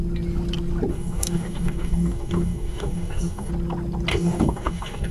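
Electric trolling motor humming steadily as the boat is turned, with scattered small clicks and knocks over it.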